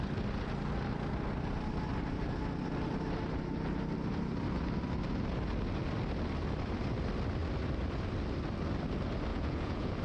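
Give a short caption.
Racing kart's Honda four-stroke engine running hard, heard from an onboard camera on the kart, its note shifting in pitch as the kart speeds up and slows.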